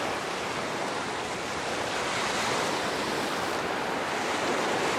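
Light surf washing onto a sandy beach: a steady rush of small waves, swelling a little near the end, with a breeze on the microphone.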